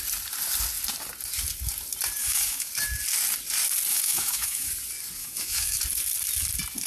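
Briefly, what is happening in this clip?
Dry, dead asparagus ferns and weeds rustling and crackling as they are pulled up and broken by hand, with many sharp snaps of brittle stalks.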